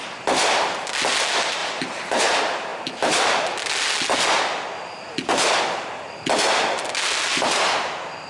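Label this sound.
fireworks cake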